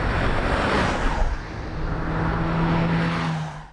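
Road traffic: vehicles driving past on asphalt, tyre and engine noise, with a steady low engine hum in the second half, fading out just before the end.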